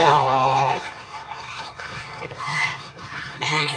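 Domestic goose honking close up: one loud, drawn-out honk just after the start, then a few shorter, softer honks.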